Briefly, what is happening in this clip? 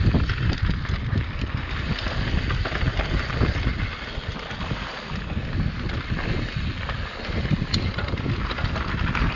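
Wind buffeting the microphone over the steady rolling noise of a mountain bike riding a dirt trail.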